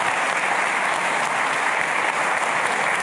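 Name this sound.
applause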